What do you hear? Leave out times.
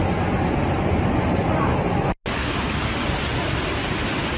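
Floodwater rushing, a steady, loud, even noise.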